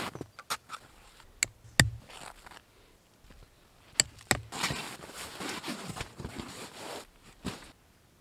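Nylon tent fabric rustling and sharp clicks as tent poles and plastic pole clips are handled, the loudest click about one and a half seconds in, then a longer stretch of rustling with a last click near the end.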